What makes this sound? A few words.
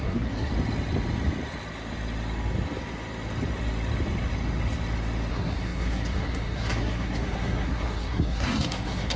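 tractor engine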